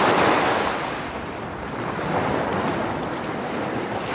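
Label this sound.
ocean waves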